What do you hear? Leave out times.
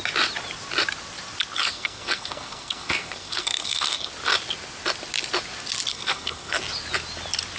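Close-up biting and chewing with many sharp, irregular crunches: a person eating a spicy pounded salad of crisp lotus stems with raw shrimp.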